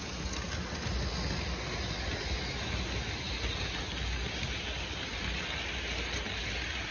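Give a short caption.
Märklin HO model passenger train running along the layout track: a steady rattle of wheels on the rails with a low hum from the locomotive's motor.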